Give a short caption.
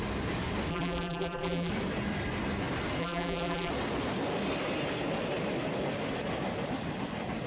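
Freight train of loaded center-beam lumber flatcars rolling past at speed, steel wheels clattering over the rails, at times with a thin high wheel squeal on the curve.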